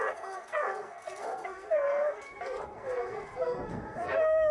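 A litter of three-month-old coonhound puppies barking and yipping together, excited and overlapping, with one longer howl near the end.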